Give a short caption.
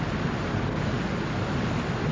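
White-water river rapids rushing steadily over rocks, a continuous even wash of water noise.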